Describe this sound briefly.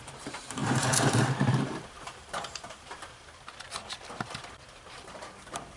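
Handling noises of a metal engine crankcase side cover being turned over on a wooden floor.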